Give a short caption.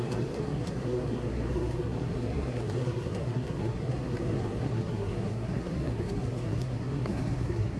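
Cabin noise inside a McDonnell Douglas MD-90-30 airliner.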